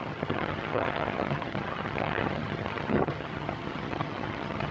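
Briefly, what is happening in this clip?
Steady hiss of a worn 1931 optical film soundtrack, crackling, with scattered clicks and pops.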